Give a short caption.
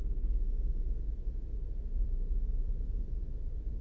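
Low, steady rumble of a car's engine and tyres heard from inside the cabin as the car pulls slowly away from a stop.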